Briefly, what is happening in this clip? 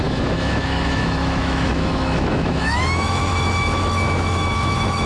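Supercharged LS V8 in a jet boat running under way.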